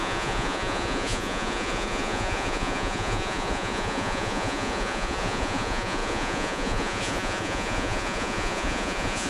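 Daihatsu Copen race car with a dog-engagement gearbox, heard from inside the cabin under hard acceleration: loud, steady engine and road noise, with a thin high whine that rises slowly in pitch as speed builds.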